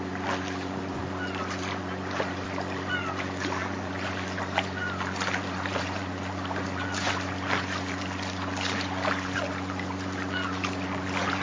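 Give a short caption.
Oars working in a small rowing dinghy's oarlocks.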